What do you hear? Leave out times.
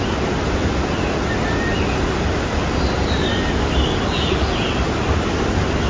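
Steady, even hiss of outdoor background noise, with a few faint, short bird chirps now and then.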